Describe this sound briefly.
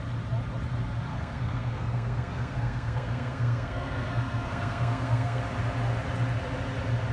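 Passenger ferry under way: a steady low engine drone with a constant hum and several steady tones over it, and water rushing past the hull.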